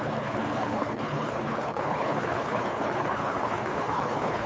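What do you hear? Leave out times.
Military aircraft engines running steadily on the flight line.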